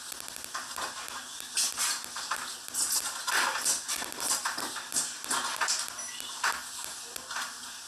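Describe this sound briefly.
Hand work with kitchen utensils at a counter: a scatter of sharp clicks and taps.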